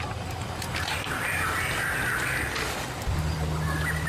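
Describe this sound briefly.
Birds chirping in bursts, with scattered sharp clicks that fit the crackle of glowing wood embers.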